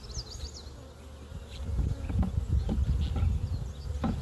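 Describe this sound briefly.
Honey bees buzzing around an opened hive, with a few sharp clicks and knocks as the beekeeper pries frames loose with a hive tool. A gusty low rumble of wind on the microphone is the loudest sound.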